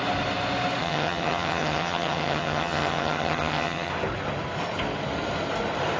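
Small diesel dump truck running while its hydraulic hoist tips the bed and the load of soil slides out, with a steady whine that stops about halfway through.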